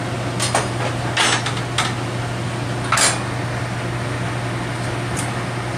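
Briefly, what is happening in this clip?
Centrifugal casting machine spinning its arm inside a sheet-metal shield during a platinum casting: a steady low hum.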